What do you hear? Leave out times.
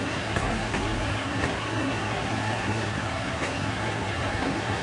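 Steady fan hum and hiss over a hot pan of beef and onions, with a few short sharp sizzle pops as juice is poured in.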